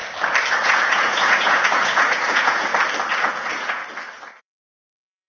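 Audience applauding, a dense patter of many hands clapping. It cuts off abruptly about four seconds in.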